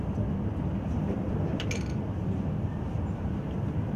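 Steady room noise with an indistinct murmur from the surrounding crowd, and one brief clink a little under two seconds in.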